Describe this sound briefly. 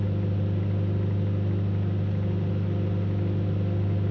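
Microwave oven running with a steady electrical hum, a portable DVD player heating inside it.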